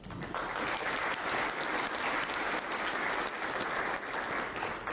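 Audience applauding, building up quickly and dying away near the end.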